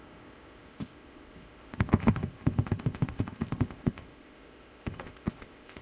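Computer keyboard keys being pressed: a quick run of key clicks, about eight a second, as the Backspace key is tapped over and over, then a few single keystrokes near the end as typing begins.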